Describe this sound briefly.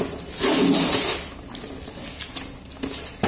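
Plastic security-seal packing tape being torn and peeled off a cardboard box, in several short noisy rips with the cardboard rustling.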